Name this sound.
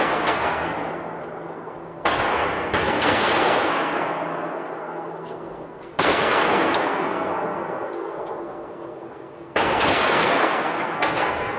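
pistol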